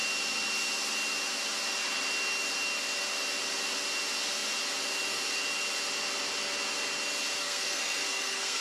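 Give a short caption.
Kärcher electric pressure washer running steadily, its motor and pump giving a continuous whine over the hiss of the spray.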